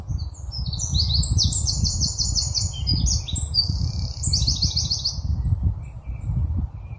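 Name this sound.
songbird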